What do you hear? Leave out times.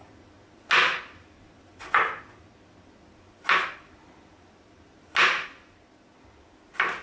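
Kitchen knife chopping through aubergine (eggplant) and striking a plastic cutting board.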